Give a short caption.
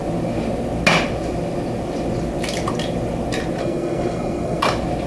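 Eggs cracked one at a time on the rim of a small glass bowl.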